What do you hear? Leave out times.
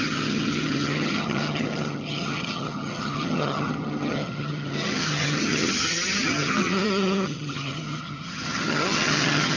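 Motocross motorcycles racing, several engines revving hard, their pitch rising and falling again and again as the riders work the throttle, with sudden changes in the sound at a few points.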